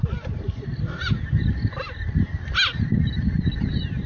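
Cheetah chirping: three short, high, bird-like chirps, the third the loudest, over a low rumbling noise.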